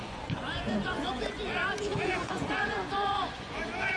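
Players' voices calling out over a football pitch in short, high shouts, with a few sharp thuds of the football being kicked.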